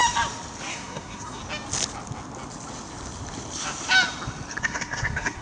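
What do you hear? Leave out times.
A gathered flock of geese, greylags among them, honking over and over, mixed with calls from ducks and other waterfowl close by.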